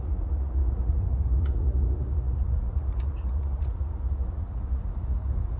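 Wind buffeting the microphone, a steady low rumble that rises and falls in level. A few faint clicks come from the spinning rod and reel as a lure is cast.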